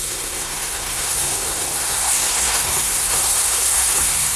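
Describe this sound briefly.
Rice grains pouring in a thin stream from a swinging cone-shaped pendulum onto a handheld metal sheet and the rice-strewn floor, a steady hiss of pattering grains.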